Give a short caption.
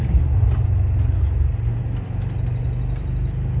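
A steady low rumble.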